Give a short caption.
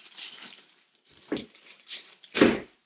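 Packaging being handled and opened: irregular rustling and tearing of plastic and cardboard.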